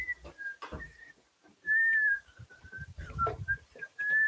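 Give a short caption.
A person whistling a wandering tune in short, gliding notes, over irregular thumps of footsteps and the phone being handled as it is carried.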